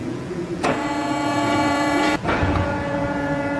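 Electric vehicle lift's motor and hydraulic pump starting with a click about half a second in and running with a steady whine as the car is raised, cutting out for an instant partway through, then running on.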